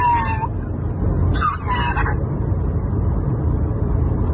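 Pug howling: one drawn-out, slightly falling howl at the start and a shorter one about two seconds in, over the steady low rumble of the moving car's cabin.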